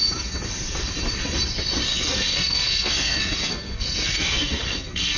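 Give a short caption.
Freight cars of a manifest train rolling past, a low rumble that swells a few times.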